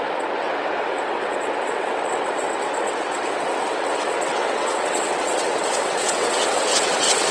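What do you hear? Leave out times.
Borsig 2-8-2 Mikado steam locomotive working a freight train as it approaches.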